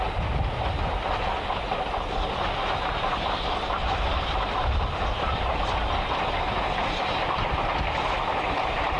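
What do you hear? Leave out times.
BR Standard Class 4MT steam locomotive 76017 running past with its train of coaches, the carriages rattling over the rail joints.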